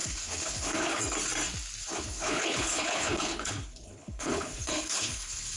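Diced tomatoes sizzling in hot oil in a steel frying pan, stirred with a steel ladle that scrapes and knocks against the pan, with a few sharp clinks about four and a half seconds in.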